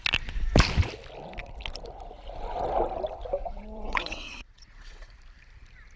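Sea water splashing and sloshing against a waterproof camera as it is dipped in and out of shallow water, with loud splashes about a second in and underwater gurgling a little later. The sound drops off suddenly about two-thirds of the way through.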